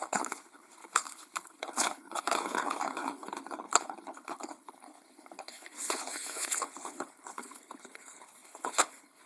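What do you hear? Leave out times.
Cardigan Welsh Corgi puppy pawing and mouthing a plastic cat track-ball toy: irregular plastic clicks and knocks, with stretches of rustling.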